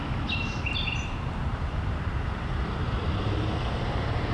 Großer Tiergarten, am sowjetischen Ehrenmal, Berlin, Germany - 3 nachtigallen am sowjetischen ehrenmal, tiergarten
3 nachtigallen (17 augenblicke des fruehlings)
3 nightingales (17 moments of spring)